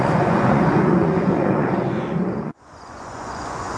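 Steady outdoor background noise with a low hum, fading slightly, then cutting out to complete silence for a moment about two-thirds through before slowly returning.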